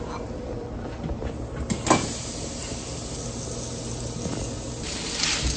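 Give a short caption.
Breaded squirrel meat frying in a pan.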